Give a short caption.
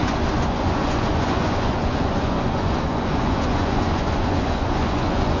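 Inside the cabin of an MCI 96A3 coach at freeway speed: a steady low diesel engine drone mixed with tyre and road noise, with faint clicks and rattles throughout.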